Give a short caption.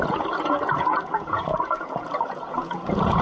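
Scuba regulator breathing heard underwater.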